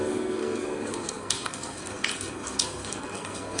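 Wooden spoon stirring a thin, watery curry in a metal pot: the liquid sloshes steadily, with a few light clicks of the spoon against the pot.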